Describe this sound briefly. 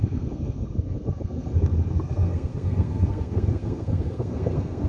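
A vehicle on the move, heard from inside: a steady low rumble of engine and road noise.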